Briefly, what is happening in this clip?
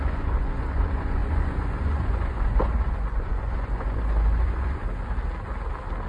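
Jeep Wrangler running as it drives over a rough dirt and gravel trail, with the engine's low drone under a steady crunch and rattle of tyres on stones.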